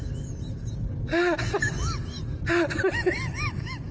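High-pitched voice in two short bursts of quick rising-and-falling syllables, the first about a second in and the second near three seconds.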